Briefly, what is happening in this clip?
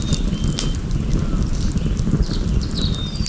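Wood fire crackling with scattered sharp pops over a steady low rumble.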